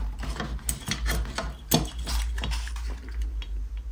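Irregular light clicks and taps from the open metal chassis of a homemade nixie clock being picked up and tilted by hand, with one sharper knock about two seconds in.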